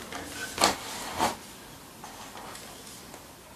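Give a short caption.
Wooden crates and a bamboo shelf being handled and set down: a scattering of light knocks and taps.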